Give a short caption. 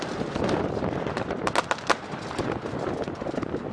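Fireworks display firing: a continuous hissing crackle broken by irregular sharp bangs.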